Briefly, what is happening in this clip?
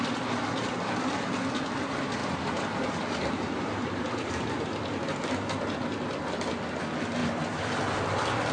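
Model train running on the layout's track.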